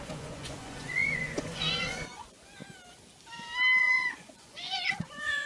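Several stray cats meowing, begging to be fed. The calls come one after another, the loudest about three and a half seconds in, with several cats calling over each other near the end.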